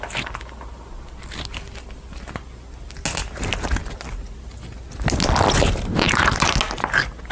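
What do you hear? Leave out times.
Hands squeezing and kneading thick homemade slime packed with glass pebbles: wet crackling and popping squishes in irregular bursts, with quieter pauses between handfuls.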